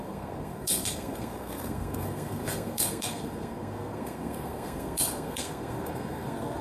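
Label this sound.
clicker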